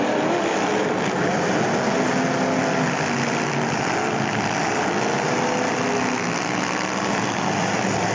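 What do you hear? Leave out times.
Engines of several demolition derby cars running and revving up and down at once, loud and continuous.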